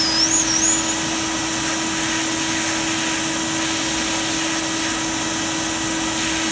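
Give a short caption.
Hot air rework station blowing, a steady hiss of air with a constant hum under it, as it heats a chip on a circuit board to free it from its solder.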